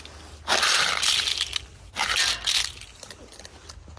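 In-shell almonds poured out of a plastic tub, rattling and clattering down in two rough rushes of about a second each.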